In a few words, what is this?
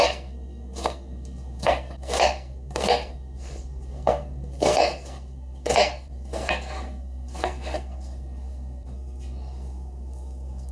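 knife chopping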